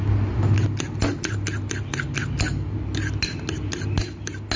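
Metal fork beating eggs and grated cheese in a bowl, its tines clicking against the bowl in quick, irregular strokes that start just under a second in.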